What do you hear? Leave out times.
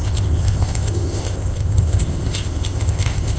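A walking dog's collar tags jingling, with the irregular clicking of its nails or steps on the pavement, over a steady low hum.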